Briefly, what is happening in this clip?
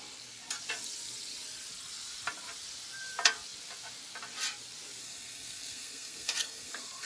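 Food sizzling steadily on a hot flat-top griddle while two metal spatulas scrape and click against the griddle, turning and chopping cubed steak.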